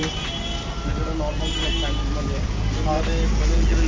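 Low rumble of road traffic, growing louder near the end, with voices talking over it.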